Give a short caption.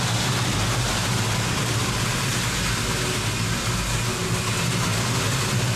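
Märklin H0 model trains rolling over stamped-steel M-track: a steady rumble with a low hum, no distinct clicks or changes.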